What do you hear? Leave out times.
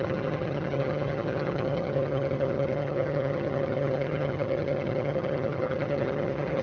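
Bridgeport vertical milling machine running steadily while it mills down the side of a hex nut, with a strong steady motor-and-spindle whine.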